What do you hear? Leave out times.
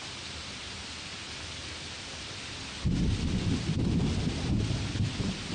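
Heavy rain falling steadily on leaves and garden, a constant hiss.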